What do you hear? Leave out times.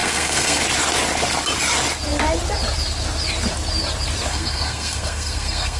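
Chicken and greens frying in a metal kadai while being stirred: a steady sizzle with a few sharp clinks of the spoon against the pan.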